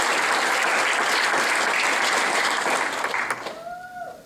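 Audience applauding, the clapping thinning and dying away from about three and a half seconds in.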